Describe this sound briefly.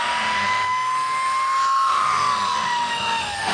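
Fire engine sirens wailing up and down, several at once, over a steady low air horn blast, all loud.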